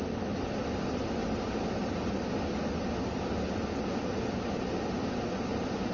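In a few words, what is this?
vehicle engine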